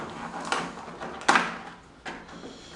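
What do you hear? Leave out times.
Folded paper polyhedron models being handled and pulled apart: irregular paper rustling and sharp clicks.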